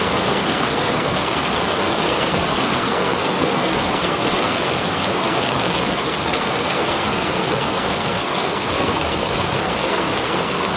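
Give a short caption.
Steady rain: an even hiss with a fine patter of drops throughout.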